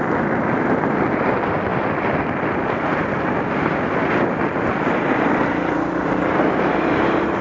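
Trail motorcycle running at a steady cruise, heard from the moving bike, with wind rushing over the microphone.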